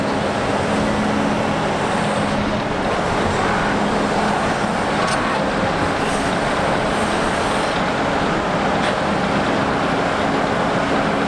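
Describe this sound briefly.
Heavy diesel earthmoving machinery at work: the engines of a Volvo EC950F excavator and Volvo A60H articulated dump trucks running steadily, a loud drone that shifts between two pitches a few times.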